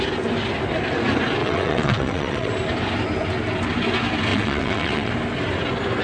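Engine of a vintage-car amusement ride vehicle running steadily and a bit loud as it drives along its guided track.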